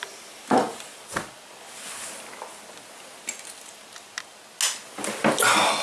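Small handling sounds by a bed: a glass set down on a bedside table with a knock about half a second in, a second softer knock, then a few light clicks including a lamp switch being turned off, and bedcovers rustling near the end.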